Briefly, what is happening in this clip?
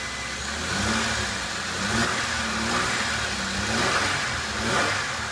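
A 2003 Chevrolet Impala's 3.4-litre 3400 SFI pushrod V6 idling steadily.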